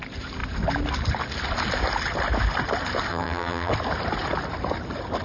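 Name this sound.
dog splashing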